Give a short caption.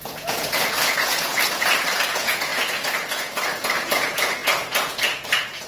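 A large crowd of students clapping their hands.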